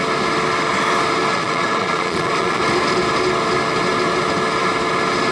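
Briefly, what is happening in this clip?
Honda Ruckus scooter's engine running steadily at cruising speed, under a constant rush of wind and road noise on the microphone.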